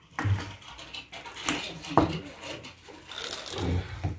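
Handling noise of plastic oil containers being set down and adjusted: irregular light clicks and knocks, with one sharp click a little under two seconds in.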